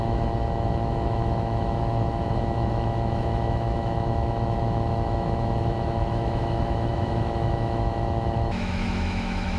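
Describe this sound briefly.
Engine and pusher propeller of a Revo weight-shift light-sport trike droning steadily in flight.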